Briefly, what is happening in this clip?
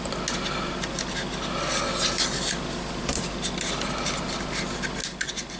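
Masking tape being peeled in strips off a plastic model-kit fuselage: soft ripping hisses and a scatter of small crackles and clicks as the tape lets go and the plastic parts are handled.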